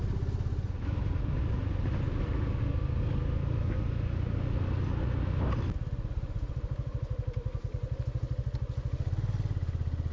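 Motorcycle engine running under way, a continuous pulsing low note with one sharp knock about five and a half seconds in and a brief drop in loudness around seven and a half seconds in.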